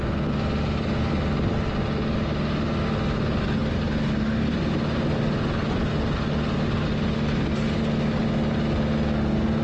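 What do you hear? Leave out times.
Heavy-equipment diesel engine running at a steady, unchanging speed.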